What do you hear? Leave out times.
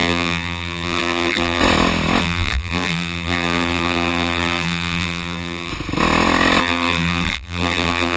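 Dirt bike engine revving up and down over and over as the rider works the throttle along a rough woods trail.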